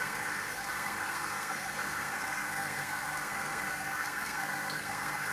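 Steady, fairly quiet bubbling and trickling of water circulating in a home aquarium, with a faint low hum beneath.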